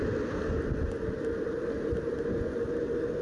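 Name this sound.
e-bike motor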